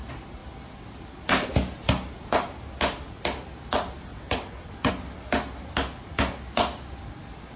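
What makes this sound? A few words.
clicks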